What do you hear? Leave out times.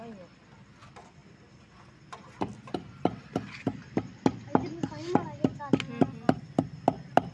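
Wooden pestle pounding spices in a clay mortar.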